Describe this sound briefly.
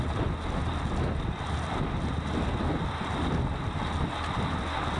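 Steady wind rushing over the microphone of a road bike's handlebar-mounted camera, with road rumble underneath, while riding at race speed in a pack of cyclists.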